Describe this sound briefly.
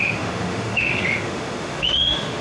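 Forest birds calling over and over: short upswept chirps and quick trilled phrases in a repeating pattern.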